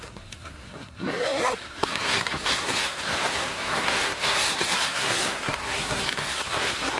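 A zipper drawn open about a second in, then a steady crinkly rustling of tent fabric being handled.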